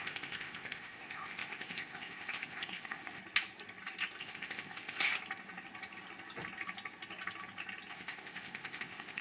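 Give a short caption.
Pot of tomato stew simmering, with faint bubbling and crackling from the sauce.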